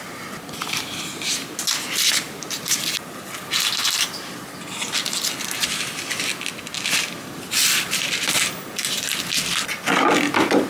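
Paper muffin cases, a paper box and a clear plastic lid crinkling and rustling in a string of short bursts as muffins are handled and packed.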